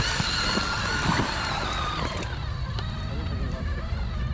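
Electric motor and gears of a 1/6-scale RC Willys crawler whining as it drives through a shallow creek, with short splashes from the tyres in the water. The whine fades about two seconds in.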